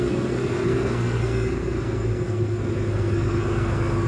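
Motor vehicle engine running steadily: a low droning hum with a steady higher tone over it.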